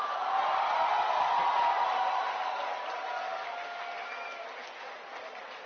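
Audience laughing and applauding after a punchline, with a few voices cheering. It swells in the first second or two, then slowly dies away.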